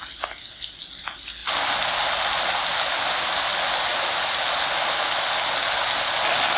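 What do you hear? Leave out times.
Cooking oil sizzling in a frying pan as potato sticks fry.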